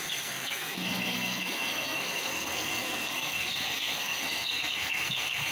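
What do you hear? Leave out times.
Forest ambience: a steady high insect drone.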